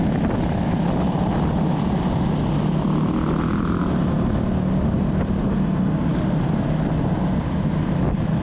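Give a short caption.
Motorcycle engine running at steady revs while riding, a constant drone with no gear changes or pauses.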